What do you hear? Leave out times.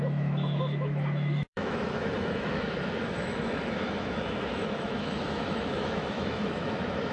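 English Electric Lightning's twin Rolls-Royce Avon turbojets running on the ground: a steady jet roar with a high whine.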